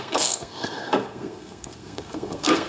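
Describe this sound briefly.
Ratcheting hand driver with a T30 Torx bit clicking in quick repeated strokes as it backs out a bolt on a motorcycle's shift linkage.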